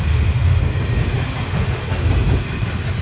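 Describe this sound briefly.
Intermodal container freight train rolling past: a steady low rumble of the wagons on the rails.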